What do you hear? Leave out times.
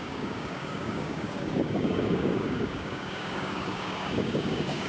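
Steady outdoor engine noise.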